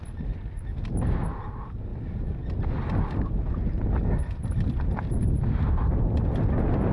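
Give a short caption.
Mountain bike clattering and rattling down a rocky singletrack, tyres hitting loose stones and the bike's parts knocking with each bump.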